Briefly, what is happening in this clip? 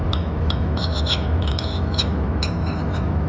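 A knife cutting through a pan-fried broccoli and egg pancake with a crisp browned crust, giving a run of sharp crackling clicks.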